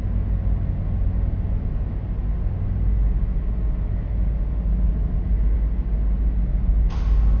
Inside the church. A chair, footsteps, a door - then the ambience of the empty space with some distant accents.
This recording is part of the intermedia sound art exhibition project - sonic states
soundmap nrw -topographic field recordings, social ambiences and art places